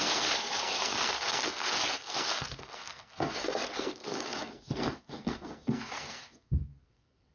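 Tissue paper crinkling and rustling as it is folded over jewellery in a cardboard box. In the second half come a few short knocks, the heaviest near the end, as the lid goes on and the box is set down on a wooden table.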